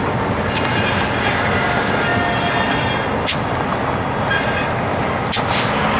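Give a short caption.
Diesel freight train of autorack cars moving through a rail yard: a steady rumble with several short, high-pitched squeals from the train, two of them sharp.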